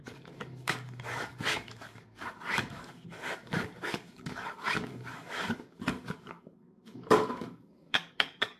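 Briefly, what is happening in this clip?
Hard bars of soap handled by hand: fingers and nails scratching and tapping the soap, and the bars clicking against each other. The sound is a quick run of small clicks and scrapes that comes in several bursts with short pauses between.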